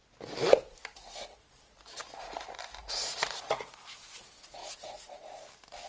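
Hands opening a watch box and lifting the watch out on its foam pillow: rubbing and rustling with scattered clicks, a sharp one about half a second in.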